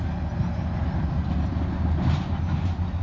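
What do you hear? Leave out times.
Komatsu crawler bulldozer at work: its diesel engine runs steadily under load, with clanking from the steel tracks and scattered knocks of rock.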